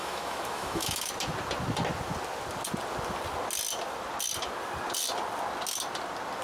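Socket ratchet wrench clicking as a fastener is turned in the engine bay: a quick run of clicks, then four short ratcheting strokes about two-thirds of a second apart.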